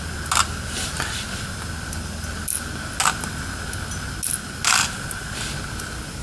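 Small brass lock pins being pushed out of a padlock's plug and dropping onto a folded paper tray: about eight light, sharp clicks at irregular intervals.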